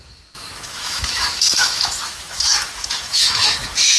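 Dogs play-fighting and vocalising in a few short, high-pitched bursts.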